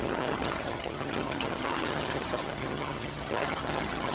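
Wind buffeting the microphone and water rushing along the hull of a sailing yacht under way, with a few faint knocks.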